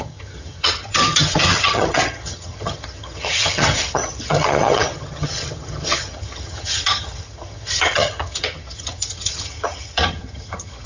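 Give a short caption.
Socket ratchet and wrench working loose bolts on the underside of a car: irregular metallic clicks, clinks and clanks, with a few short, louder spells of tool noise.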